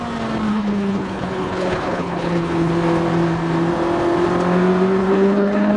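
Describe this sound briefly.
Honda VTEC four-cylinder engine of a Lotus Elise S1, heard from inside the cabin while it is driven hard on track.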